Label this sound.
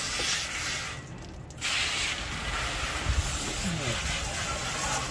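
hose spray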